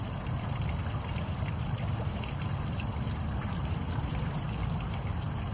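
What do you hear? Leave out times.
Small garden rock waterfall: water spilling steadily over a stone ledge and splashing into the pool below, with a low rumble under the splashing.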